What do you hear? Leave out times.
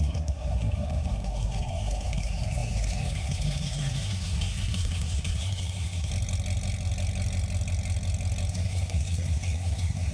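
2008 Chevrolet Corvette C6's 6.2-litre LS3 V8 started from cold.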